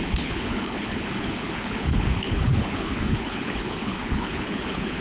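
Handling noise as a plastic fashion doll is moved about close to the microphone: a few light clicks and soft low bumps over a steady background hiss.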